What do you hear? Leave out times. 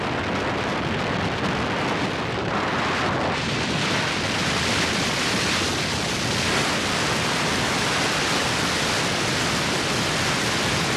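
Steady rushing tyre and wind noise from a moving car, with the hiss swelling and easing now and then.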